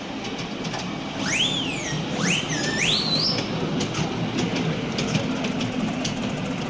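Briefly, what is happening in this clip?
Steam engine running, a loud steady mechanical noise full of clanks and ticks.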